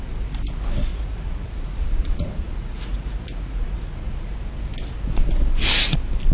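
Computer mouse clicking: a few faint, sharp, spaced-out clicks over low room hiss, with a short, louder hiss about five and a half seconds in.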